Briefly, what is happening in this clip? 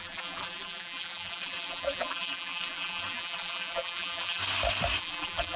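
Minced meat frying in a pan with a steady sizzle. Diced tomatoes are tipped in from a wooden board.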